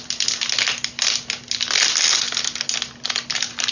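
A small wrapper being crinkled and torn open by hand, in irregular crackles that are loudest about halfway through.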